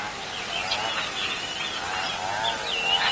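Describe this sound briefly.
A flock of small songbirds chirping and twittering, many short high calls overlapping, over a faint outdoor hiss.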